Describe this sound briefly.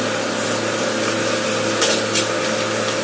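Steady mechanical hum, like a fan or similar running machine, with a few faint clicks and taps.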